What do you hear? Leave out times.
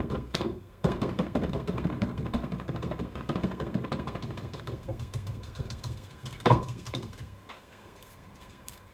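Rapid soft tapping and scuffing of paint being dabbed onto a stretched canvas on a wooden easel.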